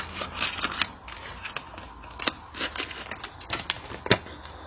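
Products and packaging being handled and rummaged for in a bag: irregular crinkling and rustling with scattered sharp clicks, the loudest about four seconds in.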